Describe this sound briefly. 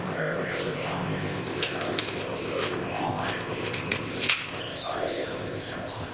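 Indistinct voices talking.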